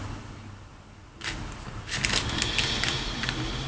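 A few faint clicks and light handling noises, after a moment of near silence.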